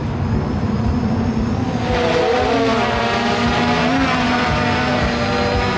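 Holy Stone HS700E quadcopter in flight, its propellers giving a steady buzz with a slightly wavering pitch. The buzz grows louder about two seconds in.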